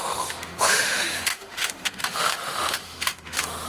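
Close-up handling noise: a hand rubbing and pressing a plush teddy bear on a table, giving rustling scrapes and scattered sharp clicks over a low hum.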